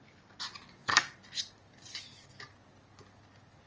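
Paperback picture book being opened: a few brief papery flaps and rustles of the cover and pages turning, the loudest about a second in.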